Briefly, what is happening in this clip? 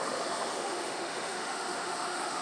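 Hot-air balloon propane burner firing with a steady roaring hiss.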